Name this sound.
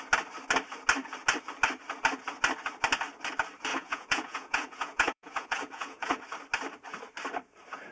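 sewer camera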